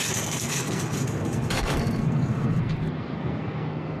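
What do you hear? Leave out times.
Designed soundtrack fading out.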